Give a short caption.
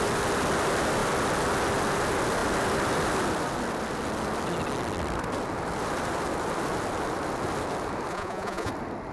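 Onboard sound of a Multiplex Blizzard electric ducted-fan RC jet in flight: a steady rush of air over the airframe.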